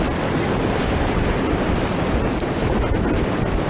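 River rapids: whitewater rushing steadily around the kayak, with a low rumble of wind buffeting the microphone.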